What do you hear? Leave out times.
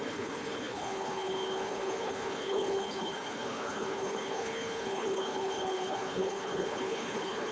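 Hoover WindTunnel Rewind upright vacuum cleaner running on a rug as it is pushed back and forth: a loud, steady rush of air with a motor whine over it, the lower hum wavering slightly with the strokes.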